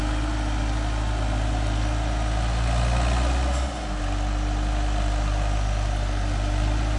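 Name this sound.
telehandler engine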